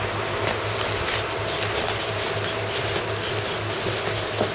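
Pug puppies' claws scratching and pattering on towels and cardboard as they scramble over each other, with two sharper clicks, the louder near the end, over a steady low hum.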